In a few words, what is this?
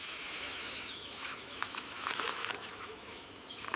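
fabric rustle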